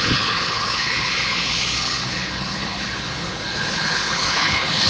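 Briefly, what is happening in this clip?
A Boeing 717's twin rear-mounted Rolls-Royce BR715 turbofans running as the airliner rolls away down the runway: a steady jet roar with a faint high whine.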